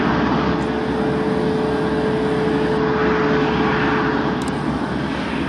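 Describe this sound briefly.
Airbus A340-500's four Rolls-Royce Trent 500 turbofans at taxi power.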